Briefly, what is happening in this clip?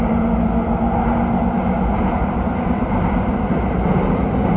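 Copenhagen Metro train running through a tunnel.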